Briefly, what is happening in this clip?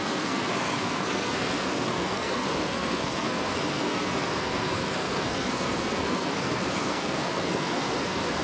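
Rushing water of a mountain stream: a steady, even rush.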